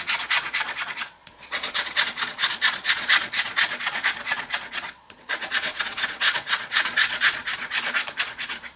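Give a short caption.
The latex coating of a scratch-off lottery ticket being scratched off in quick rasping strokes. The scratching comes in runs with brief pauses.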